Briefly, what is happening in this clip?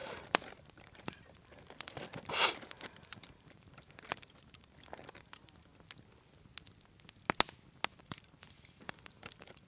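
Wood campfire crackling, with irregular sharp pops and snaps throughout.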